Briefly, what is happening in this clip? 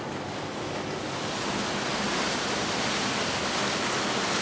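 Outdoor wash of wind on the microphone and churning boat wakes, with a low steady engine hum from passing boats underneath.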